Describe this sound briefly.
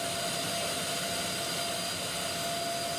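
Vacuum cleaner running steadily with a constant whine, its hose and brush attachment drawn over painted cabinet panelling to pick up sanding dust between coats.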